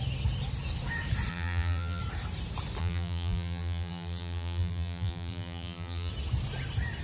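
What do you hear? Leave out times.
Chickens clucking and crowing in short calls at intervals, over a steady high-pitched buzz, with a few sharp clicks.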